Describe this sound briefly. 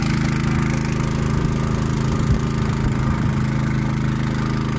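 Engine-driven water pump running steadily at a constant speed, drawing water out of a muddy puddle through a suction hose.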